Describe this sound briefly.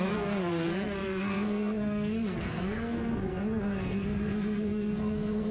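125cc two-stroke motocross bikes racing, their engines revving up and down in pitch as the riders work the throttle and shift.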